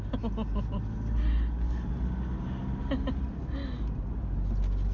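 Low, steady rumble of a car's engine and tyres heard from inside the cabin while driving on the road.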